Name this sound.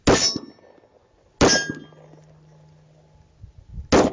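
pistol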